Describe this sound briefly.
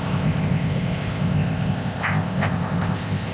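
Hitachi EX200 hydraulic excavator's diesel engine running steadily under working load as it digs and swings.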